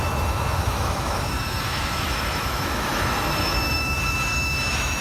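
Double-stack intermodal freight train rolling past: a steady low rumble of wheels on rail, with a thin, steady high-pitched whine over it.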